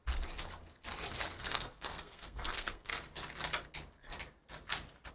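A shiny black plastic pouch crinkling and tearing as it is pulled open by hand: a quick, irregular run of crackles that stops shortly before the end.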